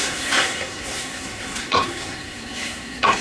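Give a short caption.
Squid frying in hot olive oil with sliced peppers in a stainless steel pot, a steady sizzle while being stirred.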